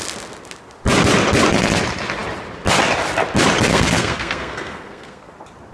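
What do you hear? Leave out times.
Weco Black Mamba 36-shot firework cake firing its shells three at a time.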